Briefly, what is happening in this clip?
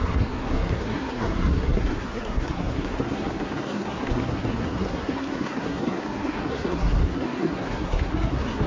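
A river rushing and splashing over rocks, a steady noise of running water.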